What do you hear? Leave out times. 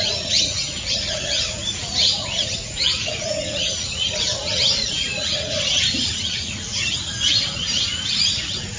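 Wild birds chirping in a dense, continuous chorus of short high chirps. A steady high insect-like whine runs underneath.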